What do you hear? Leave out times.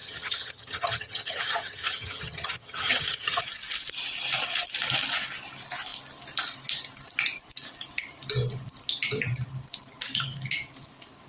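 Banana rolls shallow-frying in hot oil in a pan: a steady sizzle full of small crackles and pops.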